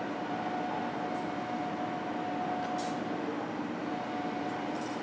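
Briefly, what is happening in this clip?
Robotic assembly line running: a steady machine hum from the Stäubli robot arm and the pallet conveyor, with a higher whine that comes and goes as the arm moves and scattered sharp clicks.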